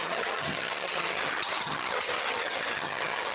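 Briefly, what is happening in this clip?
Table tennis rally played with hardbats: the celluloid ball clicks sharply off the bats and the table many times, over a steady background noise.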